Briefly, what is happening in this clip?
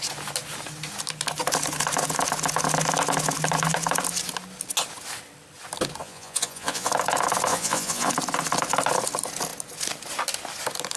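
Close handling noises of a cordless drill being taken apart by hand: a screwdriver scraping and clicking on the drill's metal gearbox housing, with gloved hands rustling and irregular small clicks and knocks.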